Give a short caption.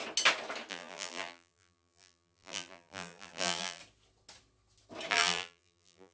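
Kitchenware clattering: pans, dishes and utensils being handled in three bursts, opening with a sharp knock and ending with a small click.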